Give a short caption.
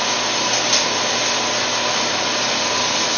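MIG welding arc running a spray-transfer fill pass on a 3/8-inch steel plate groove joint in 98% argon / 2% CO2: a steady, even hiss.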